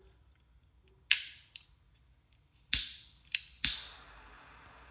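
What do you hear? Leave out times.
Xikar Tactical 1 butane torch lighter being fired: several sharp clicks.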